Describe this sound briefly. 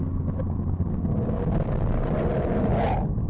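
Space-audio track presented as the sound of the planet Mercury: a deep, noisy rumble like rushing wind.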